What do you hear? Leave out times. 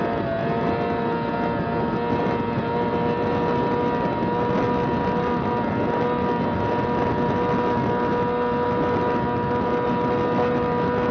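Yamaha 20 hp outboard motor running flat out on a racing boat at about 40 knots, a steady high engine note over rushing wind and water.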